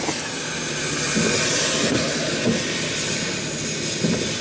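Steady hiss of road noise inside a moving car's cabin, swelling briefly about one and a half seconds in, with a few faint taps.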